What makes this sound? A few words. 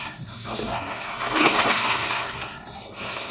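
splashing water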